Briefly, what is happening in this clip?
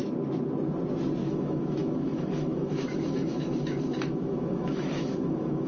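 Hammer blows ringing on a round bar laid across a red-hot steel block on the anvil, driving a groove into the block to form a bottom swage.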